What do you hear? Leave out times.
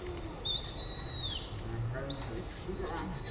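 Baby long-tailed macaque crying.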